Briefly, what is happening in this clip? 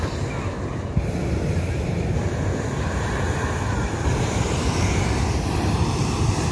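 Wind buffeting the microphone: a steady low rumble with no clear tones or sharp sounds.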